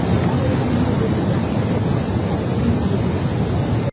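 Steady, loud rushing of a swollen, muddy river in flood, surging along a collapsing bank. It cuts off abruptly near the end.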